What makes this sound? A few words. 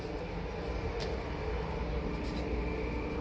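background noise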